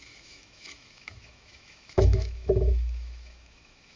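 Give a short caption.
Jars knocked and set down on wooden planks by gloved hands: a small click.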